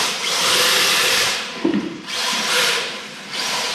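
Tyres of a radio-controlled drift car on an MST chassis scrubbing and hissing across a tiled floor as it slides through the turns, in surges about a second long. A short knock comes just under two seconds in.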